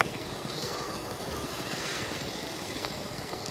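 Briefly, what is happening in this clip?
Radio-controlled scale crawler driving in snow.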